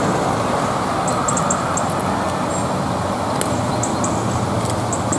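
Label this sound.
ambience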